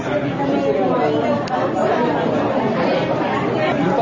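Indistinct chatter of several people talking at once, overlapping voices with no single clear speaker.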